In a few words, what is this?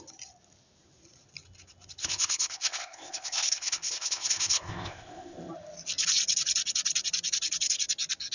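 sandpaper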